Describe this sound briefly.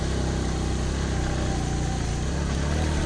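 Motorcycle engine pulling along a rough dirt track.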